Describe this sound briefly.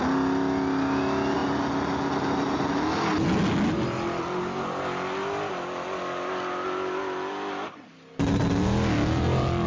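Drag-race pickup truck engines revving and accelerating hard.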